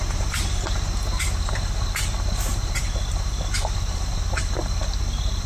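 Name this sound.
knocking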